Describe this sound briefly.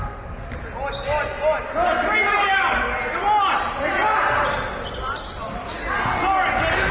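Basketball bouncing on a hardwood court during play, with voices calling out across the gym.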